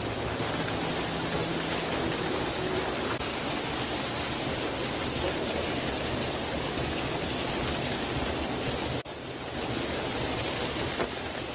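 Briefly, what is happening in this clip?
Water rushing and splashing, from a shallow stream and a small waterfall pouring close by.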